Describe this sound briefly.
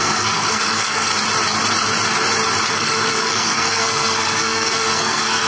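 Electric mixer grinder with a steel jar running steadily at full speed, blending boiled jackfruit seeds with milk into a shake.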